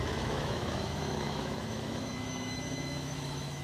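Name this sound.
propeller airplane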